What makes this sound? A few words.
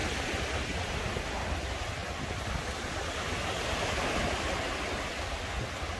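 sea waves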